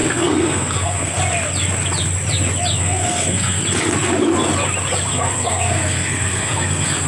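Birds calling around a farmyard: many short, high chirps throughout, with lower clucking calls from chickens now and then. Under them, a plastic scoop scrapes and shakes through a sack of dry ground feed, with one sharp knock about three and a half seconds in.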